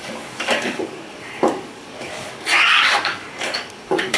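Plastic toy building bricks clicking and rubbing as pieces are handled and pressed onto a model, with a few sharp clicks and a louder rustling scrape about three seconds in.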